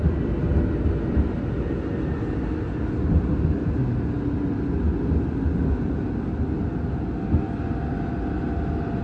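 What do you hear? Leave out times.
Incheon Metro Line 1 train running through a tunnel, heard from inside the car: a steady rumble of wheels on rail, with the whine of the Alstom IGBT traction drive.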